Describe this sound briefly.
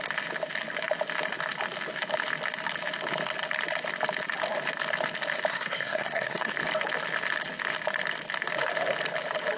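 Underwater sound on a coral reef heard through a submerged camera: a dense, steady crackle of tiny clicks, with a faint steady hum beneath.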